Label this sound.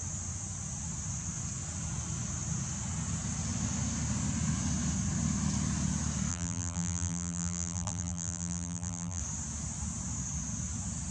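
vehicle engine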